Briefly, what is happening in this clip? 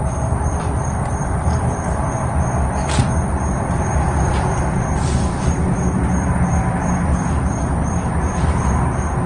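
Evening insects trilling steadily at a high pitch with a fine, rapid pulse, over a low outdoor rumble.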